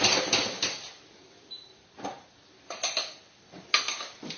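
A metal spoon scraping and clinking against a small stainless-steel saucepan, in short bursts: a flurry in the first second, then a few single knocks spread through the rest.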